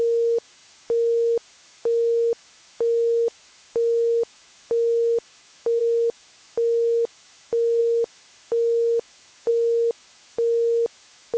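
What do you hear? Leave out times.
Isochronic brainwave-entrainment tone.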